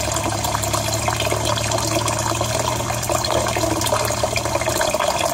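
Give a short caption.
Steady trickle and splash of water running into a garden pond.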